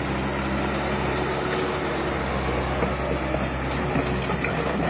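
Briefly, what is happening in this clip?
Bobcat skid-steer loader's diesel engine running steadily, growing louder as the machine works close by.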